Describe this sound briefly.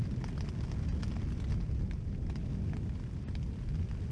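Thunderstorm.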